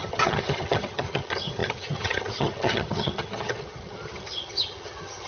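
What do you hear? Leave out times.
A flexible plastic tub being handled and fitted around an outboard motor's leg: irregular knocks, clicks and rustles.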